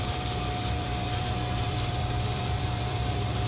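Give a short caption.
Old Broan ceiling exhaust fan running loud, a steady rush of air over a low motor hum and a thin whine.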